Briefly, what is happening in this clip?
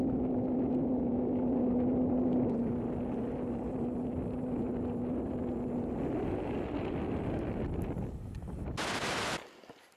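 Strong wind buffeting the microphone high on an ice-coated tower.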